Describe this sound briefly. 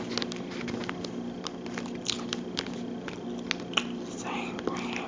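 Clear plastic meat-stick wrappers crinkling as they are handled close to the microphone.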